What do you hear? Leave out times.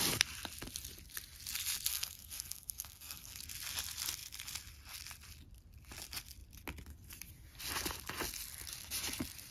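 A paper mailer envelope and a small clear plastic bag crinkling, rustling and tearing as hands pull them open.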